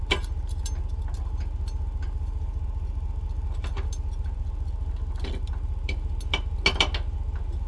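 Steel trailer safety chains clinking as they are handled and hooked onto the truck's hitch receiver: scattered sharp metal clinks, a cluster of the loudest about six and a half seconds in. Under them runs a steady low rumble.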